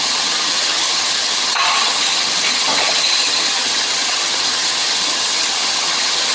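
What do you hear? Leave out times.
Glass beer bottles and the steel frame and lever of a manual two-bottle beer filler knocking and clanking, five sharp knocks that ring briefly, as bottles are swapped and the filling heads are set. A steady hiss runs underneath.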